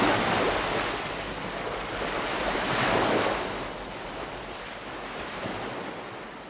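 Sea waves washing in, an even rush that swells twice and fades out near the end.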